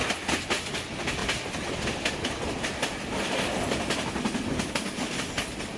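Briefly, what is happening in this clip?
Passenger train's wheels running over the rails at speed: a steady rumble with the clickety-clack of wheel sets striking rail joints, heard from an open carriage window.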